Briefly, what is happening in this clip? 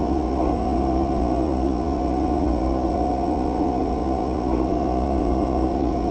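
Steady machine hum made of several constant tones.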